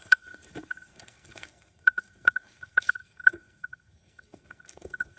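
Wooden bell hanging at an elephant's neck clonking irregularly as the animal moves its head, with short hollow knocks at one pitch and a few sharper clicks.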